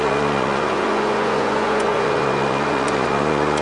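Steady drone of the Ilyushin Il-18's four turboprop engines and propellers heard in the cockpit in cruise: a constant low, many-toned hum over a rushing background, with a few faint clicks.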